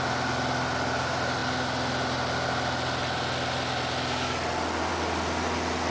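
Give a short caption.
Light aircraft's piston engine and propeller running steadily, heard from inside the cabin in the climb just after takeoff.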